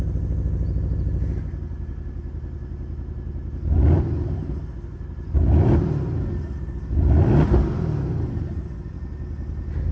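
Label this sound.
car exhaust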